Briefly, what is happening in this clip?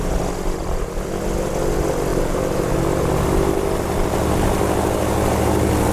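Airboat's engine and big air propeller running as it passes.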